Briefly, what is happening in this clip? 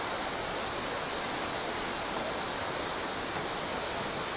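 Fast-flowing mountain river rushing over rocks: a steady, even rush of water.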